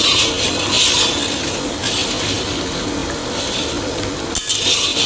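Long metal spatula scraping and stirring wet milk curds in sugar syrup around a large iron karahi, in repeated scraping strokes about one a second.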